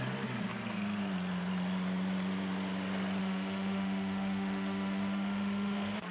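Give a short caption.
Lamborghini Aventador's naturally aspirated 6.5-litre V12 running at low speed in traffic.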